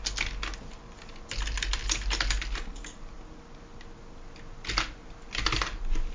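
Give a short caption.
Typing on a computer keyboard.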